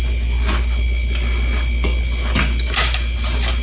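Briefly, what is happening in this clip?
Room tone with a steady low hum, and a few faint, short clicks and small handling noises scattered through it.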